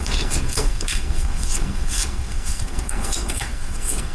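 Self-adhesive aluminium foil tape crinkling under fingertips as it is pressed and smoothed around a lure's lead weight: a quiet, irregular run of small crisp clicks and crackles.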